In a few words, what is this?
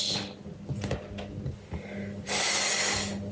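woman's voice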